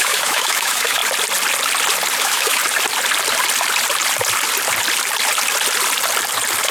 streamlet/stream
stream, streamlet